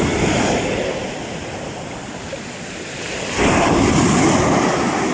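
Small surf waves breaking and washing up a sandy beach on a rough sea, with wind on the microphone. The wash eases off in the middle and a fresh wave swells in a little under three and a half seconds in.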